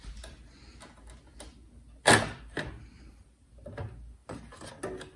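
Knocks and clicks of a motherboard being handled and fitted into a metal PC case, with one louder knock about two seconds in.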